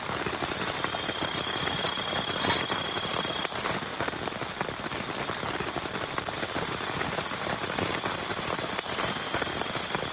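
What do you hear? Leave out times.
Heavy rain falling steadily, a dense patter of drops.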